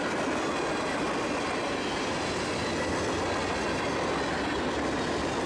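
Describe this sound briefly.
Freight cars of a passing train rolling by close: a steady, loud noise of steel wheels on the rails.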